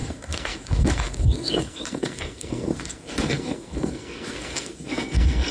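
Footsteps and scuffs of someone walking on a paved road, with irregular low thumps, and one short bird chirp about a second in.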